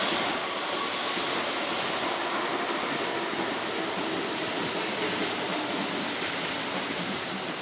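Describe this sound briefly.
Keihan 6000-series electric commuter train passing close by on a curve.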